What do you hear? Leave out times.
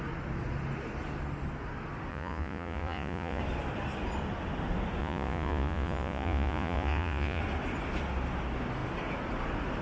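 City street ambience.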